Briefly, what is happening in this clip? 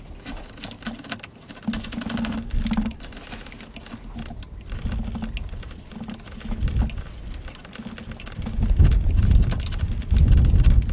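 Chisel paring wood inside a mortise by hand: rapid crisp scraping and crackling of wood fibres being sliced.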